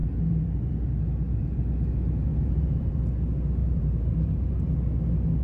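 Steady low rumble of a moving car heard from inside the cabin: road and engine noise while driving.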